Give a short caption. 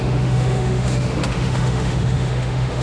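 Kayak paddle strokes: the double-bladed paddle of a two-person Itiwit kayak dipping and splashing at scattered moments over a steady low rumble.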